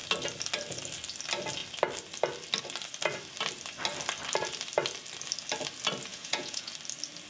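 Whole garlic cloves sizzling in hot oil in a frying pan, with a wooden spatula scraping and tapping across the pan bottom as they are stirred. The stirring stops about three-quarters of the way through, leaving a lighter, steady sizzle.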